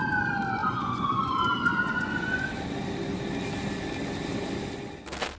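Emergency vehicle siren wailing, two sliding tones crossing each other, fading out about halfway through, over a steady rushing noise. A brief burst of hiss comes just before the end.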